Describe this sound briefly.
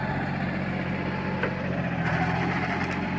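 Small 4x4 tractor's diesel engine running steadily under load as it drives a Maschio rotavator through the soil between sugarcane rows. A few sharp cracks stand out above it: cane stalks snapping against the tractor and tiller.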